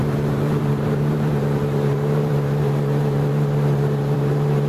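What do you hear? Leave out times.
Jet ski engine running steadily, an even hum that holds one pitch throughout, with a hiss of water and air over it.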